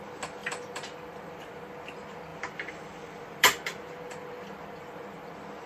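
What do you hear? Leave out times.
Sharp clinks and taps of tableware and glass hot-sauce bottles being handled on a table.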